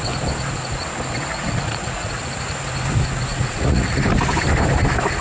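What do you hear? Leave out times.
Butternut squash vine leaves rustling.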